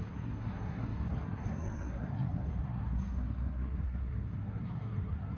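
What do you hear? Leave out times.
Steady low outdoor rumble.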